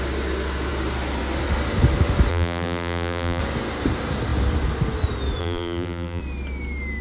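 Cirrus canister vacuum cleaner running, with a few dull knocks in the first half. From about halfway through, its motor whine falls steadily in pitch and the rush of air fades as the suction is turned down to the minimum setting.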